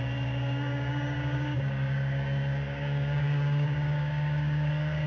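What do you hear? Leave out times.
High-revving race car engine heard from the cockpit at full throttle, screaming past 8,000 rpm.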